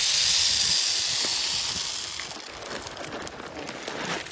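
A loud steady hiss that fades away over about three seconds, followed by light crackling and rustling.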